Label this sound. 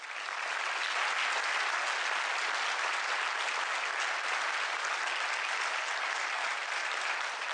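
applause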